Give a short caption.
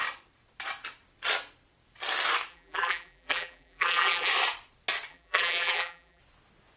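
A trowel scraping thinset mortar onto the back of a ceramic tile, back-buttering it in a quick series of short strokes with brief pauses between them.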